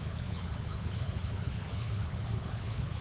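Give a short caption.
Outdoor background sound.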